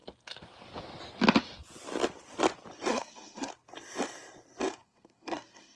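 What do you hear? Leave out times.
A person eating close to the microphone.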